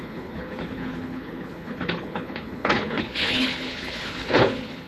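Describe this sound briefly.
Sumitomo hydraulic excavator's diesel engine running steadily while it clears brush.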